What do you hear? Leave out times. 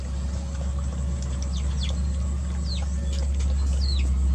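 Young chickens peeping: many short, high, falling cheeps repeated throughout.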